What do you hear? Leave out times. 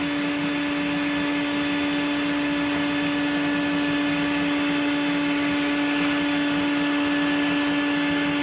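Bee vacuum running steadily, sucking live honeybees up through its hose: a constant motor hum at one even pitch over a rush of air.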